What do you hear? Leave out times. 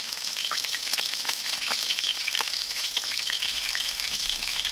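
Trout fillets frying in hot oil in a cast-iron skillet: a steady sizzle with many small crackles and pops.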